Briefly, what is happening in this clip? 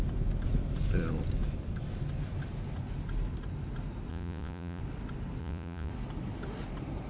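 Steady low rumble of a car's engine, tyres and wind heard from inside the cabin while driving.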